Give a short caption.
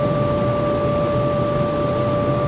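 Steady dense noise of a running aluminium-chip melting furnace and its fans and motors.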